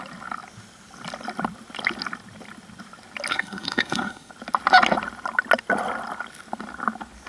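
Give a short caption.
Seawater splashing and sloshing against a bodyboard's nose-mounted camera, in irregular bursts as the rider paddles.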